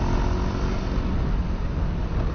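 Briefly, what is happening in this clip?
Motorcycle engine pulling under way while riding.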